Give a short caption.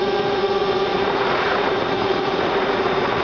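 Electric motor and propeller of an FPV model airplane running at steady high throttle in flight, a constant high drone with wind rushing over the onboard camera.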